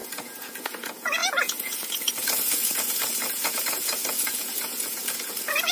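Chopped garlic and onion sizzling in hot oil in a stainless-steel pan, stirred with a wooden spoon that clicks and scrapes against the pan. Two brief wavering high-pitched cries come in, about a second in and again near the end.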